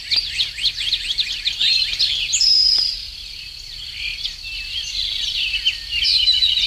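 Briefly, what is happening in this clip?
A chorus of birds chirping and twittering, fading in from silence, with a thin steady high note running beneath the calls.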